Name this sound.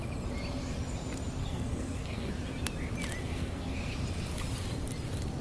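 bird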